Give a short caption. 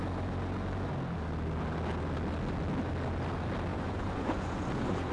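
Stock motorcycle's engine running steadily while riding, with a continuous low hum and wind and road noise.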